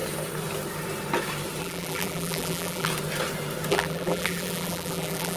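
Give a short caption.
Fried crab pieces sizzling in a pan of spiced onion-tomato masala as they are stirred with a wooden spatula. The sizzle is steady, with a few sharp knocks of the spatula against the pan at irregular times.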